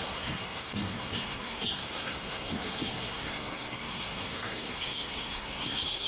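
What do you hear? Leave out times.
European goldfinches chirping and twittering in an aviary.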